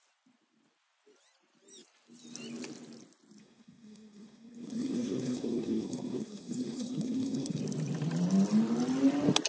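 Tap water running and splashing onto clothes in a concrete washing sink as they are wrung and rinsed by hand, starting almost silent and growing louder after a few seconds. Under it runs a steady droning hum that climbs in pitch near the end.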